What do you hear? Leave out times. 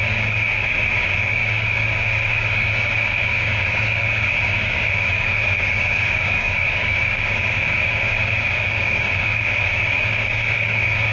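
Air Tractor 402B's Pratt & Whitney PT6A turboprop engine and propeller at takeoff and climb power, heard from inside the cockpit: a steady high turbine whine over a deep propeller drone.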